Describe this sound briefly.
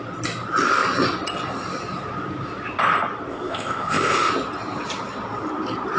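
Chopsticks clinking against a porcelain rice bowl and the bowl knocking on the table during a meal: a handful of separate sharp clinks and knocks.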